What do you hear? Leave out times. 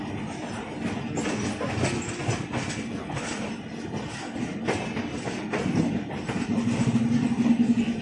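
Passenger train wheels clattering over rail joints and points, an irregular run of sharp clicks over a steady rumble, heard close from the open door of a moving coach.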